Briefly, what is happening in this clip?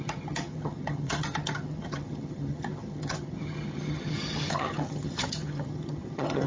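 Scattered metallic clicks and clacks from an Oliver typewriter's key and ribbon vibrator mechanism being worked by hand during adjustment. They come irregularly.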